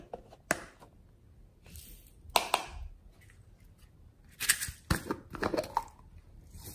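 Plastic slime containers being handled and opened: sharp clicks and taps of the lids against the containers, with scraping and rustling as a screw-top lid is twisted off a jar.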